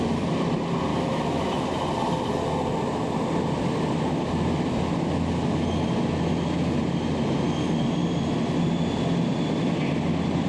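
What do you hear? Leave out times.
Semboku Rapid Railway 3000 series electric commuter train pulling into a station platform: steady rolling noise of its cars running past and slowing.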